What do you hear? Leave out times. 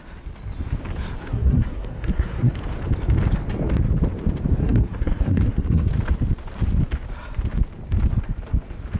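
Mountain bike riding fast down a dirt singletrack, recorded from a helmet camera: wind buffeting the microphone, tyres on dirt and the bike rattling and knocking over bumps.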